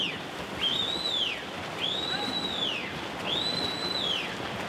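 Water churned and splashing as several swimmers race butterfly and freestyle in the pool, a steady rushing wash. Over it, a whistle-like tone rises, holds and falls again about every second and a half, four or five times.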